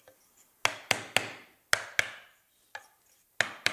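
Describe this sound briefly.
A mallet knocking a glued wooden cross piece home into the holes of a wooden rack frame: about a dozen sharp strikes, mostly in twos and threes with short pauses between.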